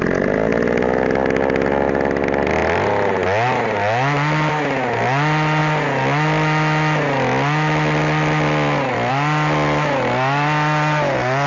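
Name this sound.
earth auger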